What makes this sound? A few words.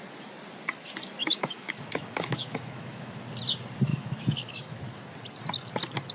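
birds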